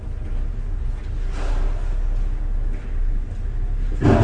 morning snow scraping in the courtyard, riga, latvia
a worker scrapes snow from growing piles into the drains in an echoey central riga courtyard
Latvija, European Union